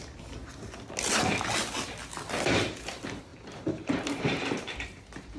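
Wrapping paper and a cardboard toy box being torn at and handled by small hands, heard as several irregular rustling, crinkling bursts. The loudest is a short sharp one about two and a half seconds in.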